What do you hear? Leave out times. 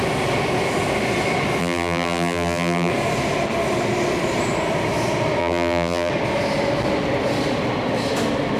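Running noise of an MRT train heard from inside the carriage: a loud, steady rumble of wheels on rail with a steady whine.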